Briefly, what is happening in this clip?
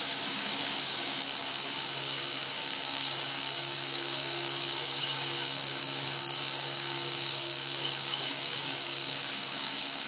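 A steady high-pitched buzzing drone, insect-like, with a faint low hum beneath it; it holds the same level throughout.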